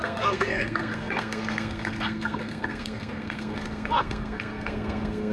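Voices shouting and calling out across a baseball field, with scattered sharp clicks and a steady low hum underneath.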